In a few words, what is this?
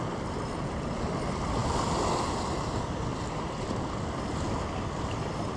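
ocean waves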